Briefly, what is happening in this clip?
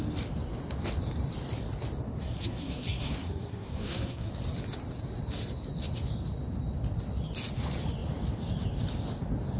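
Wild garlic stems snapping and leaves rustling in short, scattered clicks as they are picked by hand, with birds singing in the background.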